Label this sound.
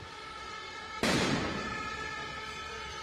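firecracker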